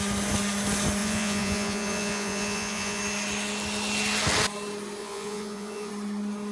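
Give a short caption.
Electric power sander running against faired fiberglass window cutouts, a steady motor hum under a loud grinding hiss.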